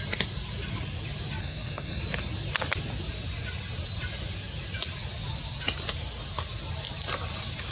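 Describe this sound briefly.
A steady, high-pitched drone of insects, with a low steady hum underneath and a few sharp clicks scattered through.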